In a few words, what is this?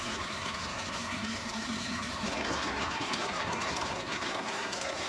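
dehusking machine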